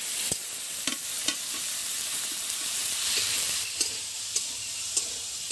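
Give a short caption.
Cauliflower, potato and peas sizzling as they fry in oil in a metal karahi, stirred with a long metal spatula that scrapes and knocks against the pan.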